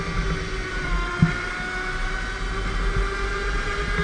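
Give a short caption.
Go-kart heard from on board during a lap, its motor note rising and falling with speed through the turns, over a low rumble with small knocks from the ride.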